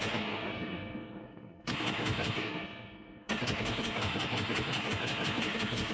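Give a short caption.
Bushmaster AR-15 in 5.56 firing on full auto.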